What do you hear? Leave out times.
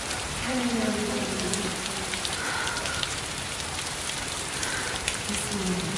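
Steady downpour of rain falling and splashing.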